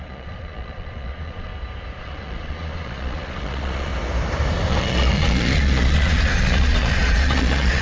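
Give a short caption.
An electric NS passenger train passes on the line.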